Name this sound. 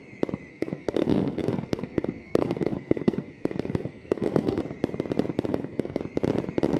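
fireworks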